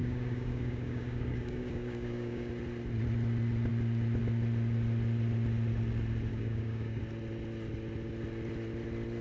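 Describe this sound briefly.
2009 Honda CBF1000's inline-four engine running at cruising revs, its pitch sliding gently down and up again as the throttle is eased off and reopened.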